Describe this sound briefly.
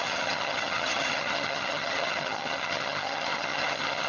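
Peterbilt 320 refuse truck's diesel engine idling steadily, with scattered short knocks from plastic garbage cans being handled and tipped into its front-loader bin.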